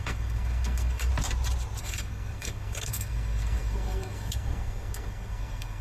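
Scattered small clicks, taps and light rattles of plastic and metal parts being handled inside an open desktop PC case, over a steady low hum.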